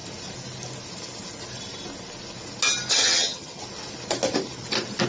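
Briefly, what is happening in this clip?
Metal spoon stirring a thick prawn masala in a metal pot over a low, steady sizzle.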